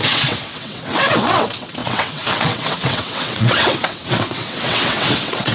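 Zippers on soft travel bags being pulled open in a series of short runs, with the rustle of the bags being handled.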